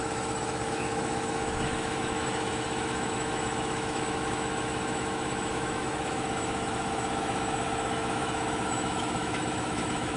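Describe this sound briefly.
Machinery running steadily: a continuous hum with several steady pitched tones over an even hiss.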